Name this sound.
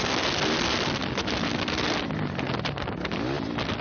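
dirt bike engine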